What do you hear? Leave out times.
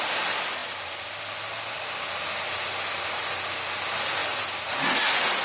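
1963 Dodge Polara's 426 Max Wedge V8 with dual four-barrel carburettors idling.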